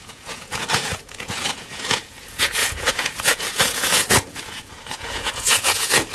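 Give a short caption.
Soft foam sides of kitchen sponges torn apart by hand into small pieces.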